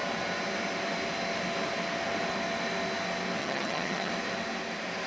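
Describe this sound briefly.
Plastic pipe extrusion line machinery running: a steady mechanical hum and hiss with several held tones, briefly dipping in level a few times.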